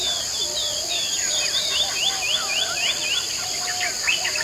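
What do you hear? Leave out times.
Lakeside night chorus of crickets and frogs. Insects shrill steadily in two high bands under repeated bursts of quick chirping calls and a lower warbling chorus.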